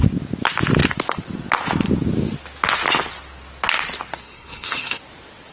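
Wood being chopped: four sharp strikes about a second apart, with a crunching rumble between the first few, stopping suddenly.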